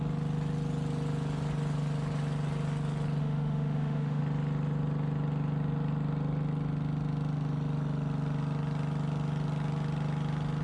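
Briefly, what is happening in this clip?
A small boat's engine running steadily at speed, a loud, constant drone, with water rushing along the hull.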